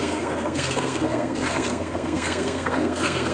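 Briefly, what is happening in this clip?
Sahiwal cross cow being milked by hand: streams of milk squirting and hissing into an aluminium bucket.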